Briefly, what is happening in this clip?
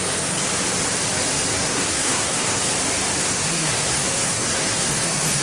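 Steady sizzling hiss of chopped onions, garlic and parsley frying in a stainless steel pan as pieces of raw minced meat are dropped in.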